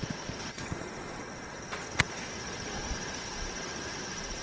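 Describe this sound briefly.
Steady high-pitched insect chorus with a fast pulsing trill, typical of crickets.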